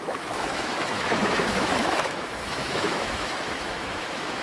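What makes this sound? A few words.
waves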